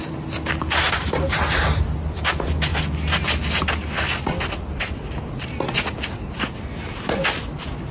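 Tennis rally on a clay court: sharp racket-on-ball hits every couple of seconds, some louder and some softer, with shoes shuffling and scuffing on the clay between shots.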